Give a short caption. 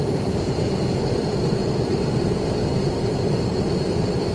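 Steady cabin noise inside an Airbus A321 on approach: engine noise and rushing airflow, with a thin high whine held throughout.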